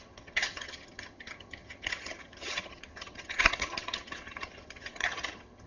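A trading-card pack wrapper being torn open and crinkled by hand: a series of sharp crinkling bursts, the loudest about three and a half seconds in.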